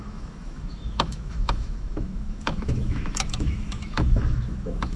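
Handling sounds while a small bass is held and worked on a boat deck: scattered light clicks and knocks, coming more often in the second half, over a low steady rumble.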